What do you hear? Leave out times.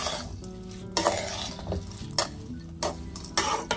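Metal spatula scraping through pumpkin, sunflower and watermelon seeds in a kadai as they roast in a little ghee with salt, the seeds rattling against the pan.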